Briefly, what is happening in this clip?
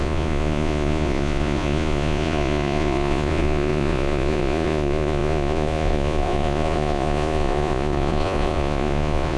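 Ferrari 458 Spider's naturally aspirated V8 running at highway speed under heavy wind and road noise, its pitch slowly climbing and easing back with the throttle.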